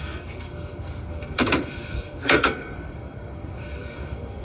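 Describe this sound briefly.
Metal hand tools clinking and clanking in an engine bay during a spark plug change.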